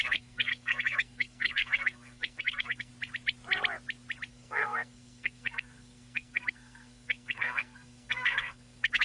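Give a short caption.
Quail calling over and over.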